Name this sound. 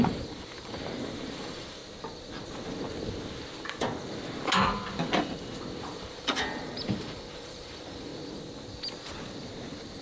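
footsteps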